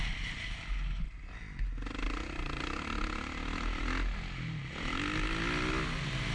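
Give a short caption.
Dirt bike engine ridden hard around a motocross track.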